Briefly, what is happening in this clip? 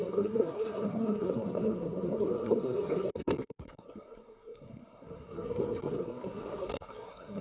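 Muffled underwater noise recorded below the surface of a swimming pool, with the bubbling and gurgling of scuba divers' exhaled breath.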